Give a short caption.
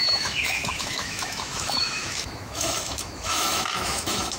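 Walnut shells crackling and clicking as kernels are picked out by hand, a scatter of small sharp clicks.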